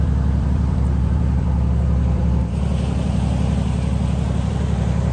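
A tuna charter boat's engine running steadily: a loud, deep, even hum with a noisy hiss above it.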